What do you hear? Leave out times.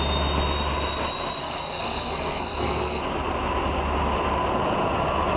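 Two SNCF Class BB 67400 and BB 67300 diesel locomotives pulling away with a passenger train.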